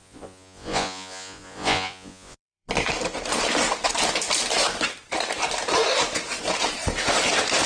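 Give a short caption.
A folding knife scratching as it slits the tape seals on a cardboard box, a few short strokes. After a brief break, dense rustling and scraping of the cardboard box being opened and handled.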